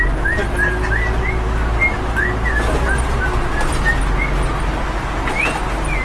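Bus driving in traffic, heard from the driver's seat: a steady low engine and road rumble, with a string of short high chirping squeaks, a few a second, over it.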